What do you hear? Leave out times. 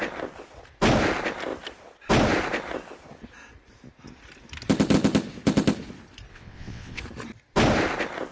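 Repeated bursts of automatic gunfire, each burst trailing off in an echoing tail.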